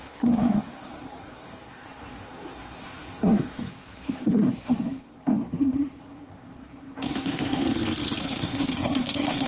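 A stream of water pouring into a plastic tub with a plastic mug in it, a steady rush that starts about two-thirds of the way through. Earlier there are a few brief, loud sounds.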